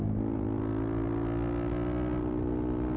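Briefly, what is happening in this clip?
Yamaha MT-15's single-cylinder engine through an aftermarket Akrapovic exhaust, running hard at road speed.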